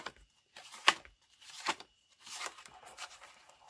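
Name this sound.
flashcards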